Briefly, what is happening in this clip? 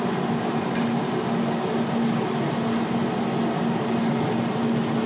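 Steady mechanical hum inside an aerial tramway cabin as it pulls slowly into its station. A low tone in the hum comes and goes in short stretches, with a few faint clicks.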